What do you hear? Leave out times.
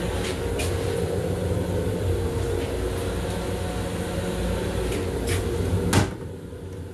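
M7 railcar toilet flushing into its stainless steel bowl over the steady hum of the train car.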